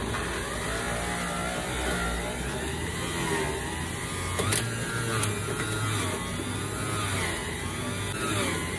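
Electric centrifugal juicer switched on and running, its motor note wavering as parsley is pressed down the feed chute with the pusher. A sharp knock sounds about four and a half seconds in.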